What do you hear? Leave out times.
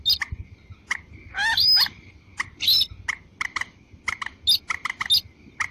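Bird-lure recording of rail calls, sintar crake mixed with moorhen (mandar), made for night mist-netting. The calls come as many short, sharp notes in quick, irregular succession, some gliding in pitch, over a faint steady high tone.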